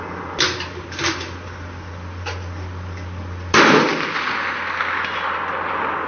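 Two fainter sharp cracks about half a second in, under a second apart, then a loud rifle shot about three and a half seconds in with a tail that fades over about half a second. The shooting is at a hanging steel plate target about an inch thick, which is left swinging.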